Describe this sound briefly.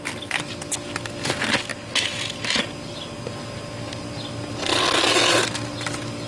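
Skateboard on a concrete sidewalk: repeated sharp wooden clacks and snaps at irregular intervals as the tail is popped and the deck and wheels slap down on landings and bails.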